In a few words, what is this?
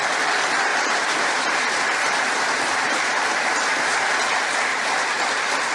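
applause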